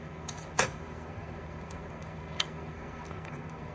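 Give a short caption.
Two sharp clicks.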